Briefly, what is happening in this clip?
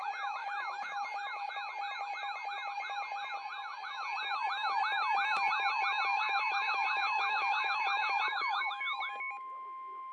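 NOAA weather radio receivers sounding their alert for a severe thunderstorm warning.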